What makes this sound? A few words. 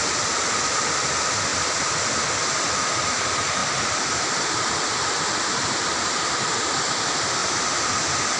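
dam spillway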